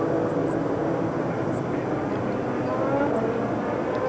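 IndyCar race engines, 2.2-litre twin-turbo V6s, in a steady drone from the field of cars on track, with a few rising pitch glides as cars accelerate.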